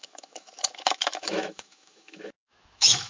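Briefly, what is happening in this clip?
Clicks, taps and light scraping of small hardware being handled and fitted: screws, bolts, an Allen key and 3D-printed plastic parts against plywood on a workbench. The sounds come in short separate stretches with sudden changes in the background between them.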